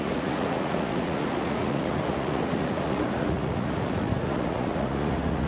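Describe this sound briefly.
Swollen floodwater rushing steadily over a dam.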